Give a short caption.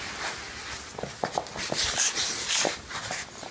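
A two-month-old French Bulldog puppy sniffing and moving about close to the microphone: scattered soft scuffs, taps and short snuffles.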